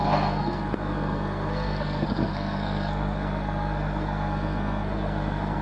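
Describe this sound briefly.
Diesel engine of a Sterling L7501 asphalt distributor truck running steadily.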